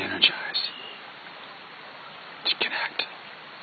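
A faint voice: a phrase trailing off at the start, then a few short whispered bursts about three seconds in, over a low steady hiss.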